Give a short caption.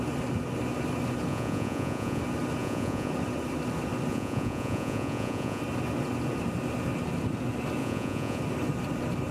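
Punni Grain Cruiser combine harvester running steadily under load while unloading grain through its auger, its engine and threshing machinery making a continuous loud din with steady whining tones.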